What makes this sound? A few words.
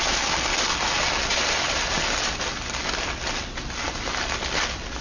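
wrapping paper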